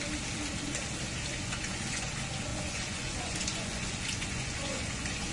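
Steady rain falling on a tree's leaves and the ground. Single drops give sharp ticks here and there through the even hiss.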